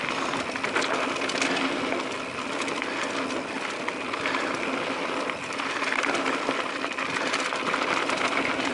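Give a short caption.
Mountain bike running over a dirt and gravel trail: a steady rattle and tyre noise, broken by frequent small knocks from bumps and a few louder ones.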